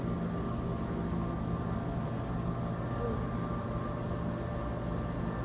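Steady mechanical hum of room machinery, such as aquarium pumps or air handling, holding several constant tones with no change.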